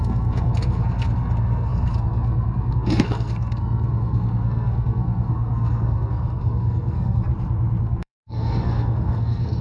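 Charter boat's engine running with a steady low hum, with scattered clicks and knocks of gear being handled on deck. The sound cuts out for a moment near the end.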